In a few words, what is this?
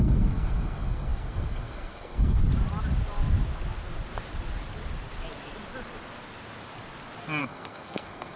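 wind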